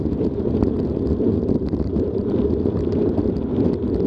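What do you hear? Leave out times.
Mountain bike rolling fast on a gravel track.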